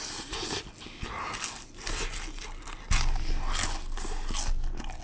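A person chewing a mouthful of grilled saury close to the microphone: a run of short, wet, smacking chews, a little louder from about two and a half seconds in.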